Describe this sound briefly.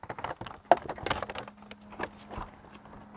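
Footsteps on pavement and a paper bag rustling as it is carried, with a few sharp knocks and clicks.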